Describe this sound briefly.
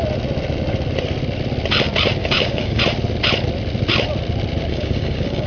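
Off-road buggy's engine running as it drives.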